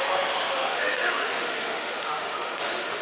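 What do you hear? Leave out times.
Indistinct crowd chatter echoing in a large sports hall, with a few sharp knocks scattered through it.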